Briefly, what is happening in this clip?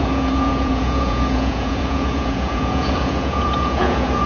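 Komatsu PC200 excavator's diesel engine running steadily.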